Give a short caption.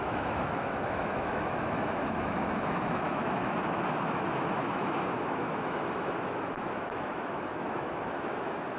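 Surf breaking and washing over rocks on a rocky shore.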